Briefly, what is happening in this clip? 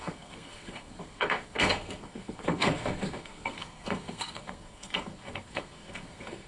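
Irregular small clicks, knocks and rattles of hands handling a dehumidifier's fan motor and its mounting, working it loose to ease it out of its slots.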